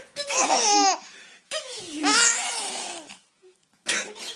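A baby laughing and babbling in three short bursts, with a brief pause about three and a half seconds in.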